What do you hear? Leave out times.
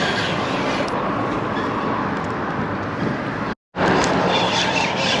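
Fishing reel being cranked steadily to bring a small fish up to the pier, a continuous rubbing whirr.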